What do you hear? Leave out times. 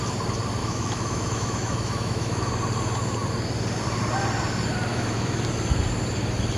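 Riverside ambience.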